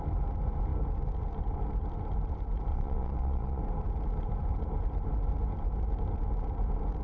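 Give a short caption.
Onboard sound of a radio-controlled car driving on asphalt: a loud, steady rumble from the tyres and chassis with a held drivetrain hum over it.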